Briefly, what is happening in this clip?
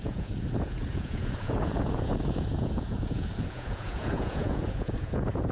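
Wind buffeting the microphone in a steady, rumbling rush, over waves washing and breaking against the jetty rocks.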